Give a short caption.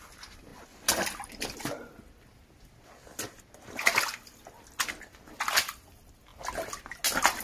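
People in wellington boots wading through water in a flooded mine passage, sloshing and splashing with each step.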